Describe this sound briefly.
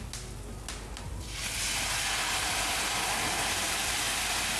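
Utensil scraping and tapping in a frying pan as toasted small-spelt grains and shallot are stirred.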